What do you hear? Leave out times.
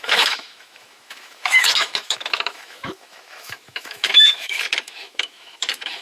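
Metal latch and fittings of a wooden five-bar gate clanking and clinking in several sharp bursts as the gate is unlatched and pushed open, one clank ringing briefly.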